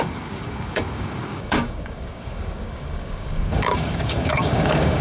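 Sticks being chopped for firewood: three sharp strikes in the first two seconds, then a few lighter knocks near the end, over a steady rumble of wind and surf.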